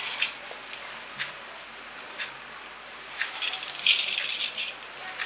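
Damp couscous grains dropped and sifted by hand into an aluminium couscoussier steamer basket: soft rustling in two bursts, one at the start and one about three and a half seconds in, with a few light clicks between.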